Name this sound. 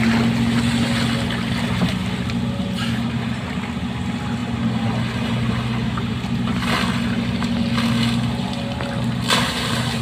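excavator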